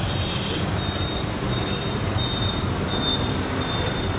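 Steady roadside traffic noise with a low rumble, and a deeper low drone joining near the end.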